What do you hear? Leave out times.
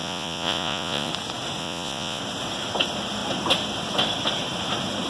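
Freight train backing past with its covered hopper cars leading: wheels rolling on the rails, getting louder as the cars come close.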